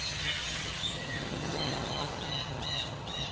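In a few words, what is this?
bird flock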